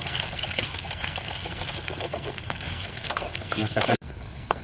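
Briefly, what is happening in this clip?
Egg frying in a camping pan on a portable gas stove, sizzling steadily, with a metal spoon scraping and tapping against the pan as it is stirred.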